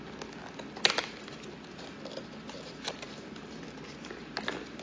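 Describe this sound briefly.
Cardboard box being opened by hand: soft handling noise broken by a few sharp clicks and scrapes of the card.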